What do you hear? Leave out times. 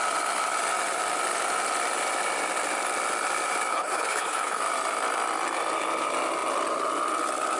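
Four O.S. 65AX two-stroke glow engines on a large radio-controlled model plane running together.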